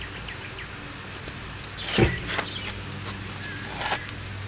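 A mud-terrain tyre and wheel being worked off the wheel hub by hand: one sharp thump a little over two seconds in, then a few lighter knocks, over a steady low hum.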